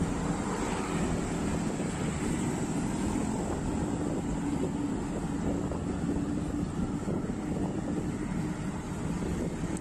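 Wind buffeting the microphone of a camera riding along on a moving bicycle, a steady loud rush, with the hum of a passing motor vehicle beneath it.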